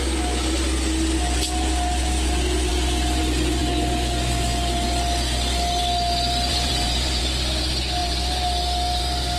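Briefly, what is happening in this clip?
Bobcat 763 skid-steer loader's diesel engine running steadily as the machine is driven about.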